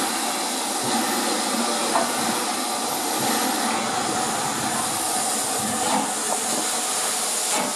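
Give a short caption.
LNER B12 4-6-0 steam locomotive No. 8572 hissing steam as it moves off with its train.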